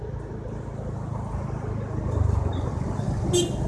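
Motorcycle engine and road noise while riding in traffic, a steady low rumble that swells slightly midway. A short high-pitched beep sounds near the end.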